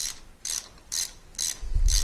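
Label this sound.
hex wrench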